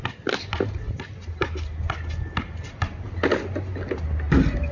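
Basketball being dribbled on asphalt: sharp bounces about two a second, then a louder knock near the end as the ball is shot at the hoop.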